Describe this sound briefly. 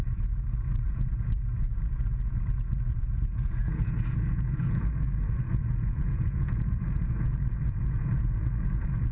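Steady low rumble of a handlebar-mounted camera riding along a park path: tyre noise and wind on the microphone.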